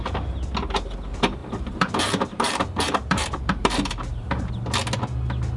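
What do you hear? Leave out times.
Ratchet wrench clicking in quick, irregular runs as a bolt is tightened.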